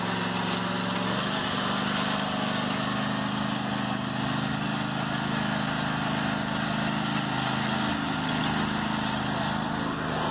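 Riding lawn mower's engine running steadily as the mower drives across the grass, its pitch shifting slightly about a second in.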